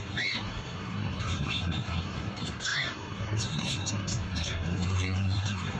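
Caged songbirds giving short, sweeping chirps and call notes at irregular intervals, the loudest just under half a second in and again near the end.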